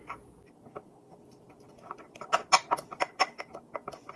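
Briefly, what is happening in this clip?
Metal spoon stirring cream in a glass mason jar, clinking and tapping quickly against the glass.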